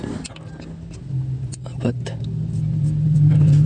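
A motor vehicle engine's low, steady hum, growing louder over a couple of seconds and cutting off abruptly near the end, with a few sharp metallic clicks of hand tools.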